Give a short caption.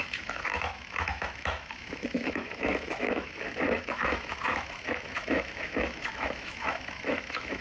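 Hard ice being bitten and chewed close to the microphone: a dense, irregular run of sharp crunches and cracks as the chunks break between the teeth.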